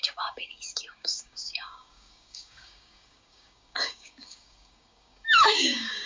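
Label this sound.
woman's voice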